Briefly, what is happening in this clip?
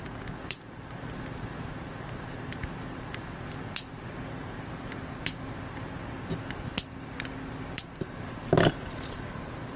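Flush cutters snipping off the protruding pins of soldered Thonkiconn jacks.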